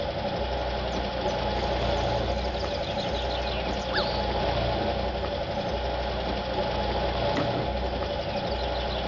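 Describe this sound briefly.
Small electric gear motor of a miniature DIY concrete mixer, switched on suddenly and running steadily as it turns the drum: a constant hum with irregular light clicks and ticks.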